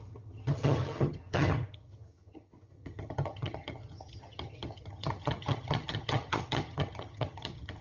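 A couple of heavy thunks about half a second in, then a spoon stirring pancake batter in a plastic measuring cup, making quick, steady clicks against the cup's sides.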